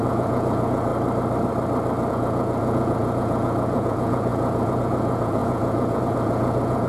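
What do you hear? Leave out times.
Diesel tractor engine idling steadily, with a constant multi-toned drone.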